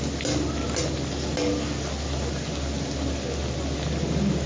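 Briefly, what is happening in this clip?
Green-leaf fritters sizzling steadily in hot oil in a steel kadai.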